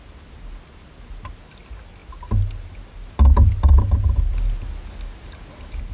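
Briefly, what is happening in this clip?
Sea kayak riding open ocean swell, with water slapping and knocking against its hull in irregular low, dull bursts.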